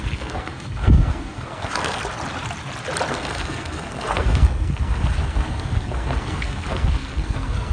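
Wind rumbling on the microphone over shallow seawater lapping and trickling among rocks, with a brief low thump about a second in.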